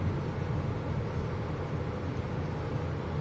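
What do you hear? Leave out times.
Steady low engine hum and road noise heard from inside a car cabin as the car moves slowly along a paved street.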